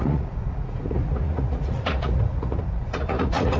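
Light clicks and knocks of an interior mirror bracket being handled and pressed up against the bolts on a Land Rover's metal windscreen header rail. One comes just after the start, a couple about two seconds in, and a quick cluster near the end.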